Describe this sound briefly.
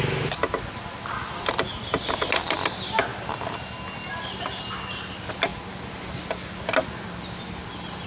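Forest ambience: scattered short bird chirps over a faint, steady high insect hum.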